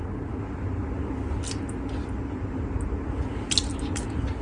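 Vinegar poured from a plastic bottle onto raw chicken pieces in a steel bowl: a faint wet trickle, with a few light clicks of the bottle being handled.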